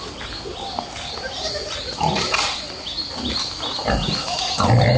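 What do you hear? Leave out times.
Pigs grunting.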